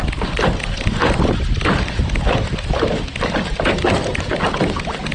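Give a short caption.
A fishing lure being worked and reeled in.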